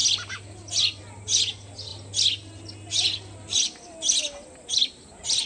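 House sparrows chirping at a nest box: a steady, evenly spaced run of sharp chirps, about three every two seconds, as gaping nestlings beg for food from the adult.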